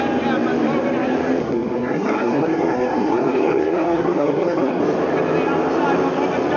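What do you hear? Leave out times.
Speedway motorcycles racing on a dirt oval, several engines running at once with their pitch rising and falling as the riders throttle on and off.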